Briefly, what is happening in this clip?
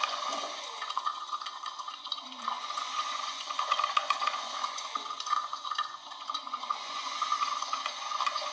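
Coffee machine running: a continuous rushing hiss, with short wavering lower tones coming and going.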